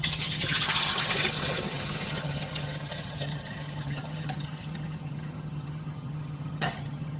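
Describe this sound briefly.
Hot mint water poured from a pot through a mesh strainer into a plastic blender jug.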